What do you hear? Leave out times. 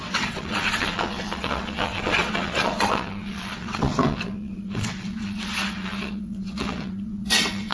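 Cardboard and a ceramic pot being handled on a wooden table.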